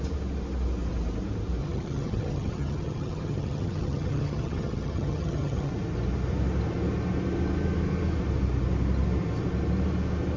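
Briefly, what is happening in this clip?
Interior sound of a 2008 Orion VII NG CNG transit bus under way: its Cummins Westport ISL G natural-gas engine and ZF six-speed automatic running with a steady low rumble, heard inside the cabin near the rear.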